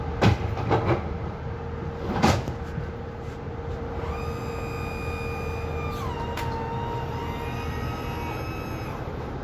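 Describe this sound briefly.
Ambulance stretcher being wheeled up and loaded into the back of an ambulance: a series of sharp clunks and clicks from the cot's frame and latches.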